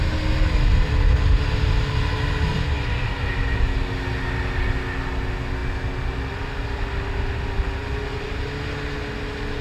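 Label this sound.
skid steer loader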